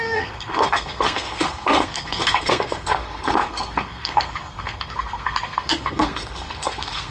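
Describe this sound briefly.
Several dogs eating dry kibble from bowls: scattered sharp crunches and clicks of kibble and bowls.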